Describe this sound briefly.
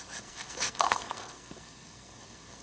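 English bulldog puppy nosing and mouthing at the camera up close: scattered clicks and rubbing.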